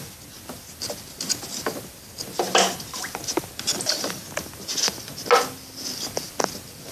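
Red-eared and yellow-bellied sliders jostling in an aquarium: scattered, irregular knocks and clicks of shells and claws against the glass and against each other. The sharpest knock comes about two-thirds of the way in.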